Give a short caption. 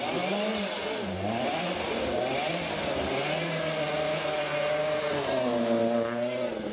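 Historic rally car engines revving hard as the cars pass at speed, the pitch climbing and dropping again and again through gear changes.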